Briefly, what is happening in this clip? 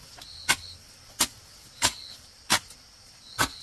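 A blade chopping into bamboo.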